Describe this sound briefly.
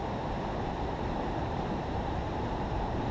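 Steady rush of river water pouring through a spillway.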